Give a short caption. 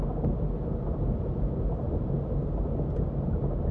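Hyundai Veloster N's 2.0-litre turbocharged four-cylinder engine and exhaust heard from inside the cabin while cruising steadily in Normal drive mode: a steady low drone mixed with road noise.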